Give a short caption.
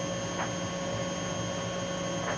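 A small washing machine running with a steady, even hum, with a few faint clicks scattered through it.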